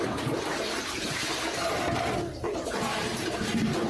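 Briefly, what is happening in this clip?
Continuous rushing, splashing water, as from water being poured or sloshed in a pot.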